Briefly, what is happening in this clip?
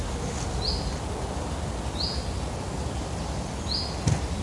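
Inline skate wheels sliding sideways across concrete in powerslide stops.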